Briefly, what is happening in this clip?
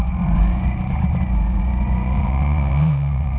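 Honda Shadow cruiser's V-twin engine running while riding in traffic.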